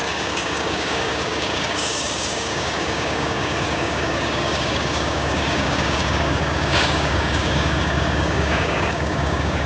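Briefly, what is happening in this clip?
Freight train led by GE diesel-electric locomotives (BNSF AC4400CW and ES44C4) passing close by: engines running and steel wheels rolling over the rails.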